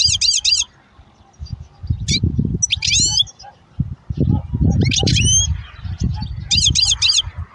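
European goldfinch singing in five short bursts of fast, high twittering notes, over a low rumbling noise.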